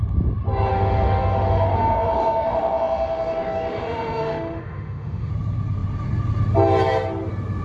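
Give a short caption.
CSX freight diesel locomotive's multi-chime air horn.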